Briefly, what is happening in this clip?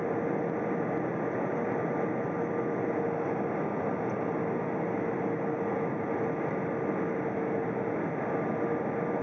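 Airbus A320 cabin noise on final approach: the steady rush of engines and airflow heard from a window seat over the wing, with a constant hum running through it.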